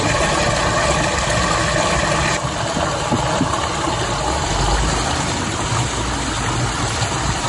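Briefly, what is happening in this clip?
Water gushing steadily out of a concrete culvert opening and splashing into a concrete irrigation ditch, running freely now that the clogged intake has been cleared.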